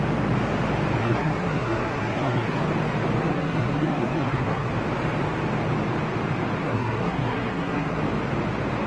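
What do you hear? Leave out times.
Steady hum of a Shonan Monorail suspended train and its running equipment, an even drone with a low rumble that neither rises nor falls.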